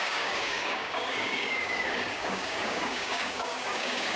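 Big Thunder Mountain Railroad mine-train roller coaster rattling along its track, heard from aboard the train, with a short high wheel squeal about a second in.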